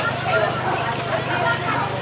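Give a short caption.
Hoofbeats of a pair of carriage horses moving through a driving obstacle on turf, under people talking.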